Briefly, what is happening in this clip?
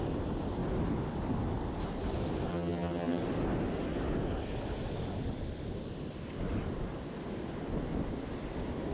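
Surf breaking on a sandy beach.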